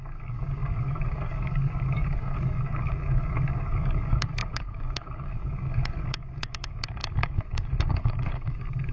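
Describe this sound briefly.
A ride along a rough dirt track heard from a vehicle-mounted action camera: a steady low rumble with frequent sharp clicks and rattles as the mount jolts over bumps.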